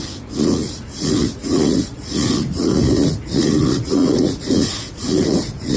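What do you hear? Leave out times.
Fine-tip pen drawing short hatching strokes on watercolour paper.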